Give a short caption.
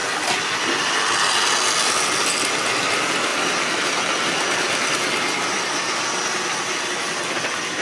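Electric model railway trains running on sectional track.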